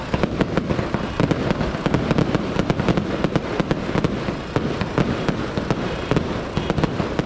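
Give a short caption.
Firecrackers and fireworks going off in an unbroken barrage of sharp bangs and crackling.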